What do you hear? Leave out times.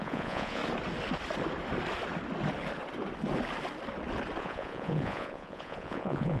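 Legs wading through shallow water, the water sloshing and splashing steadily with each stride.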